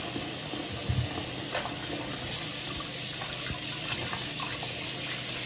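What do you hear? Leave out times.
Kitchen tap running steadily into a stainless steel sink as vegetables are rinsed under the stream by hand, with a few light knocks along the way.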